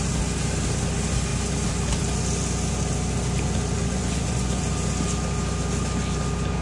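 RV's onboard generator running steadily at idle, a constant low engine hum.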